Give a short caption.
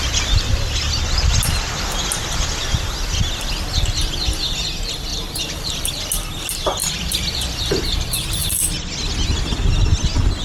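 Small birds chirping and twittering in the background over a low rumble, with a few dull knocks.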